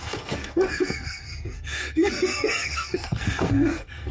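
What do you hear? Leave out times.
Crumpled kraft packing paper rustling and crinkling as hands dig through a cardboard box.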